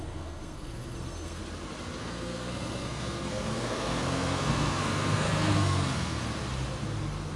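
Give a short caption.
Subaru Forester 2.0X's flat-four boxer engine running at the twin exhaust tips, with a steady low note.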